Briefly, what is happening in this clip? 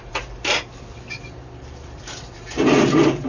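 A wire pipe brush scrubbing through the dirty silicone espresso nozzle tube of a Philips EP2221 coffee machine.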